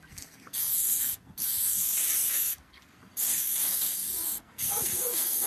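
Antiseptic wound spray hissing in four bursts of about a second each onto a horse's coat.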